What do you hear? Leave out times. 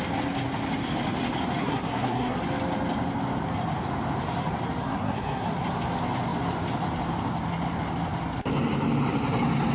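Claas Crop Tiger 40 tracked combine harvester running steadily at work in the field.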